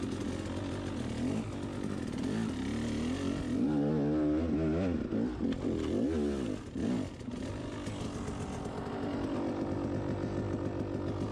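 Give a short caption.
Off-road dirt bike engine running under load, revving up and down again and again, its pitch climbing and dropping as the throttle is opened and closed.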